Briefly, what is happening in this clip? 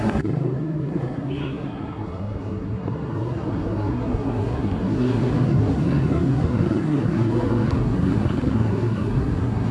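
Street traffic noise.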